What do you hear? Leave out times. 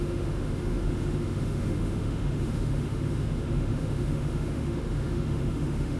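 Car driving on a snow-covered road, heard from inside the cabin: a steady low rumble of engine and tyre noise with a faint constant hum.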